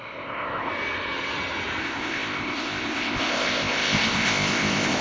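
Airbus A321 jet airliner passing low overhead on final approach with its gear down. The engine noise swells to loud, and a steady whine starts to fall in pitch near the end as the aircraft goes over.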